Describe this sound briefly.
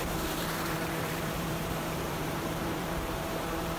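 Sea waves washing in slow swells over a steady low drone.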